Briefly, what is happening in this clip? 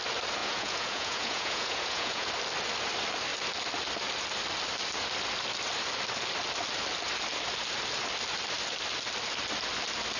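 Light summer rain falling steadily: a dense, even hiss of drops with a few sharper individual drop hits standing out here and there.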